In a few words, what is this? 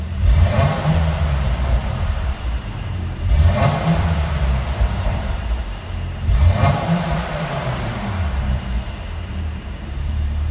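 car exhaust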